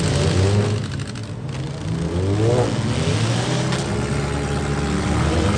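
Compact demolition-derby cars' engines running together, loud and continuous, with one engine revving up and down about one and a half to two and a half seconds in as the cars shove against each other.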